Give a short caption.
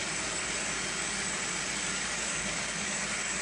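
Electric multiple unit standing at the platform, its auxiliary equipment (ventilation fans and converters) running with a steady hum and hiss under a thin high whine.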